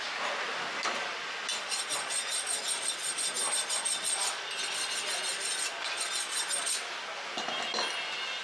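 Butcher's knife being honed on a sharpening steel: quick rasping metal strokes with a high ring, about three a second, in two runs. A single sharp knock comes near the end.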